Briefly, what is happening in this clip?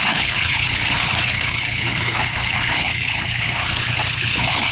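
Plastic fertiliser sack rustling and urea granules being handled and poured out, in a few irregular crackly spells, over a steady high hiss and low hum of outdoor background.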